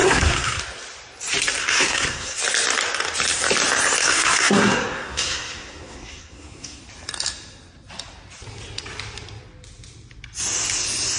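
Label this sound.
spray paint can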